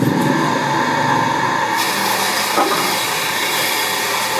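Steady whirring hiss of an electric motor turning a spoked wooden clock frame on its shaft. It grows brighter about two seconds in, and a short knock comes near the end.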